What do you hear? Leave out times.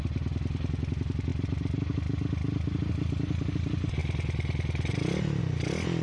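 Bored-up Yamaha Byson (FZ16) single-cylinder four-stroke motorcycle engine running loud through a short aftermarket DBS exhaust. It idles steadily.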